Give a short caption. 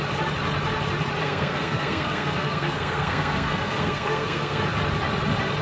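A vehicle engine idling steadily, an even low hum that does not change.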